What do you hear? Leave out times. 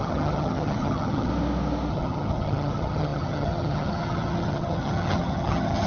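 Road traffic with heavy trucks and motorcycles heard while riding: engines, tyre and wind noise.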